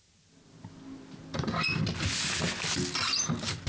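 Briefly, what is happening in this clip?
A door being handled: rustling and thuds in two bursts broken by a moment of dead silence.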